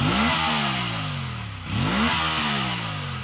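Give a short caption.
Aprilia RS 457's parallel-twin engine with a 270-degree crank, revved from idle at standstill.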